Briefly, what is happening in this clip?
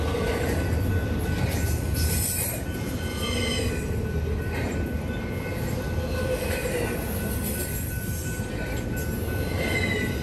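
Double-stack intermodal container well cars rolling past with a loud steady rumble.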